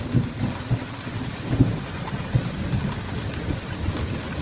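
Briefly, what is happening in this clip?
Steady rain falling on wet pavement, with low rolls of thunder.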